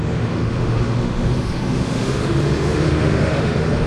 Soundscapes > Other
Supermoto Polish Championship - May 2025 - vol.4 - Racing Circuit "Slomczyn"
Recorded on TASCAM - DR-05X; Field recording on the Slomczyn racetrack near Warsaw, PL; Supermoto Championship;
bikes, racetrack, slomczyn, supermoto, tor, warszawa